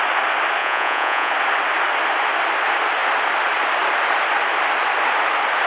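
Mountain stream water rushing steadily over rocks, an even hiss with no break.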